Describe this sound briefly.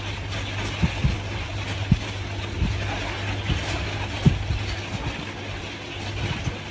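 Steady low hum of background noise.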